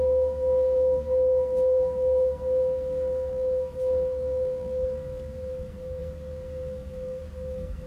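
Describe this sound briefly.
A singing bowl ringing out after being struck.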